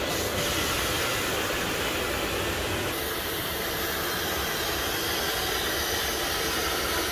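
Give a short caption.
Rainbow water-filter vacuum cleaner running steadily at full suction, its hose and long extension wand drawing air along a car's boot floor.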